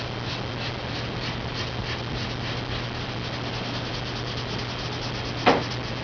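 Crayola Super Tips felt-tip marker scratching across paper in short back-and-forth colouring strokes, about three a second at first and then quicker and denser, with one louder, sharper stroke near the end. A steady low electrical hum runs underneath.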